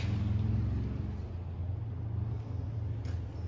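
Large engine idling with a steady low rumble. There is a sharp click just after the start and another about three seconds in.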